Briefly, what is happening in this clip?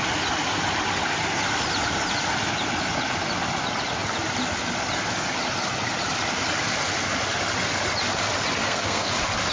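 A small mountain spring trickling and splashing down over rocks into a shallow pool, a steady rush of water.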